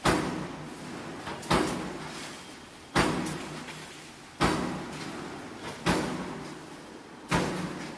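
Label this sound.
power press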